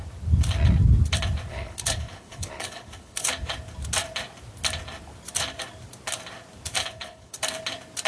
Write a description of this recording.
Leave the cabin on a bitterly cold 5am in the San Juan Islands (Washington). Walk toward the dock, stopping at a loose metal sign. Surprise a sleeping blue heron. Step on a loose board. End on the dock to the gamelan chorus of sailboat riggings in the wind.